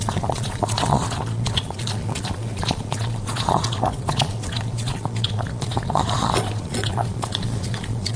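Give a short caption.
Small dog lapping liquid from a ceramic plate: a quick, continuous run of wet licking clicks.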